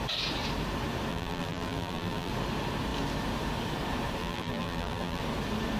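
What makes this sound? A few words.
room tone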